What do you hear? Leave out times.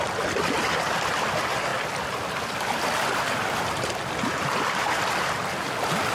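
Moving water.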